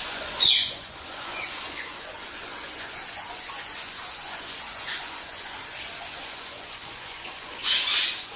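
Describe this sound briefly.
Pet parrots squawking in short harsh calls.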